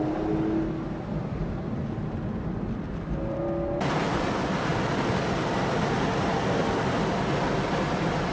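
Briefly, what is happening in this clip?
Porsche Carrera 4S flat-six engine and road noise heard from inside the cabin while driving at speed.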